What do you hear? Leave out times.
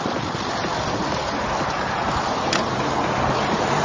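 Steady rush of wind over the microphone and tyre hum on the pavement from a road bicycle riding at speed.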